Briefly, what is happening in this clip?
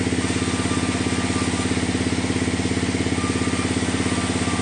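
Band sawmill running steadily with a constant machine hum, while its blade cuts through logs.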